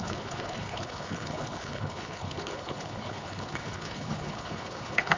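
Sausages sizzling steadily in a frying pan on a Trangia Mini spirit stove, with two sharp clicks close together about four and a half seconds in.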